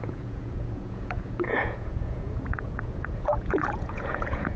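Light splashing and sloshing water as a bass is held in the water by hand and released, with scattered small ticks and two brief splashes, over a low steady rumble.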